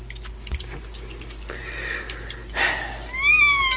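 A tabby cat gives one complaining meow near the end, rising then falling in pitch, after a couple of short breathy sounds and soft clicks.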